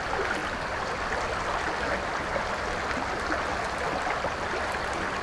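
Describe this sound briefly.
Steady rushing of a forest stream.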